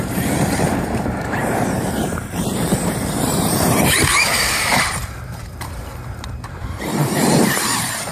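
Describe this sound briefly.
Large-scale Kraton RC truck with a 2250 kV brushless motor on a 6S LiPo, driving over loose mulch and dirt.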